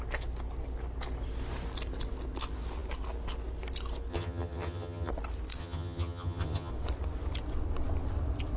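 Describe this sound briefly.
Close-miked chewing and biting of a mouthful of braised pork belly with preserved mustard greens and rice, with many short sharp clicks and taps, over a steady low hum.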